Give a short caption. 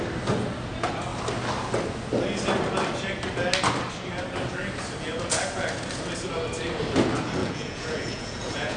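Indistinct voices echoing in a large hall at an airport security checkpoint, with scattered sharp clicks and knocks through it.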